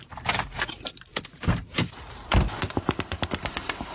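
Rattling and clicking as loose objects are handled inside a car, with a few louder knocks. About three seconds in, a rapid, even run of clicks begins, several a second.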